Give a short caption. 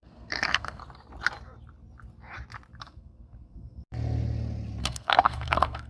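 A car tyre crushing small objects on asphalt, one after another: a series of separate crunching and cracking sounds.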